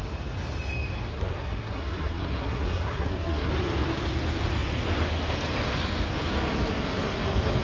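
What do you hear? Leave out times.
Boeing 737 MAX 8's CFM LEAP-1B turbofan engines on landing approach: a steady low rumble growing gradually louder as the jet nears overhead.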